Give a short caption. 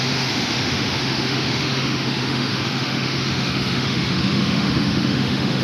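Traffic on a wet street.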